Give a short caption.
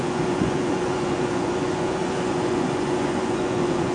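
Interior running noise of a Bombardier R142 subway car travelling through a tunnel and past a station: a steady rushing rumble with a steady hum that holds one pitch.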